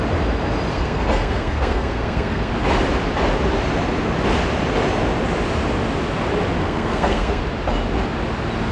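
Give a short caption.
Vehicle in motion: a loud, steady rumble with scattered short clicks and knocks.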